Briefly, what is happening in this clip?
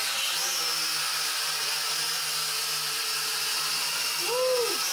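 Small quadcopter drone hovering, its motors and propellers buzzing steadily with brief rises and dips in pitch as it is steered.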